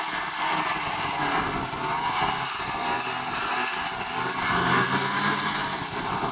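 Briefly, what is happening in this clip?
Steady running noise of a vehicle in motion: continuous road and engine noise with a low hum.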